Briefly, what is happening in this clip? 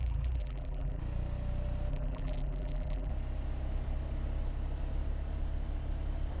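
Honda CB200X's air-cooled single-cylinder engine and exhaust on the move.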